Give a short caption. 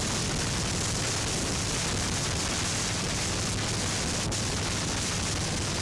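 Heavy wind rushing over the microphone of a camera on a motorcycle at cruising speed, over a steady low engine drone.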